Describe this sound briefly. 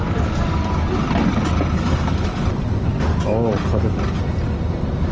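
Zumex automatic orange juicer running with a steady low hum and scattered clicks as it squeezes oranges, while fresh juice fills a plastic bottle from its tap.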